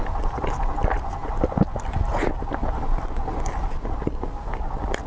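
Close-miked chewing of a soft, sticky pink dough sweet: irregular wet mouth clicks and smacks over a steady low rumble.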